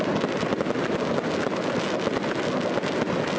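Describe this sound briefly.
Fireworks display at full intensity: a continuous, dense rush of crackling stars and shell bursts that merges into one steady loud noise with no gaps.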